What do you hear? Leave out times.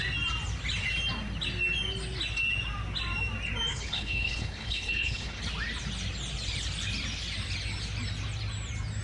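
Birdsong.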